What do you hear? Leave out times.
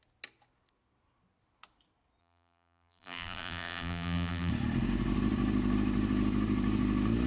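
A few small clicks.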